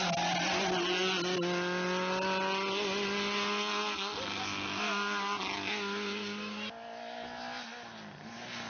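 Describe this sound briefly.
Rally car engine revving hard on a gravel stage, its pitch climbing and dropping again and again with the gear changes as the car passes.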